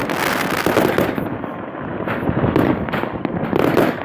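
Many fireworks and firecrackers going off across a city at New Year: a constant crackling din with irregular sharp bangs, the louder ones about a second in, near three seconds and near four seconds.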